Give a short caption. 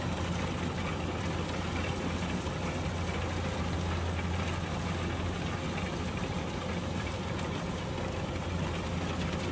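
Kubota DC-105X rice combine harvester's diesel engine running at a steady speed, with a loud, even hum and mechanical noise that does not change.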